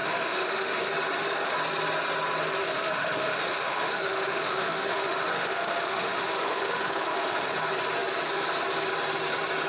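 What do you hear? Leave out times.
Metal lathe cutting a steel bar under water-based coolant: a steady machining whir with a motor whine.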